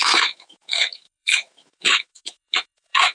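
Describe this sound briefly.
A person chewing crispy fried chicken close to the microphone.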